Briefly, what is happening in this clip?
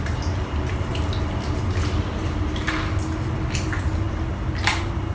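Small dog eating from a small metal bowl: irregular chewing clicks and taps of food against the bowl.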